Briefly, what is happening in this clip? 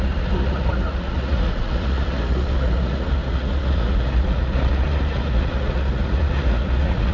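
Wind rushing over a camera on a moving motorcycle at road speed, with the bike's engine running underneath.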